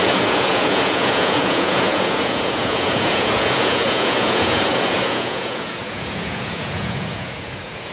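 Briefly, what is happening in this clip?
Heavy rain pouring in strong wind.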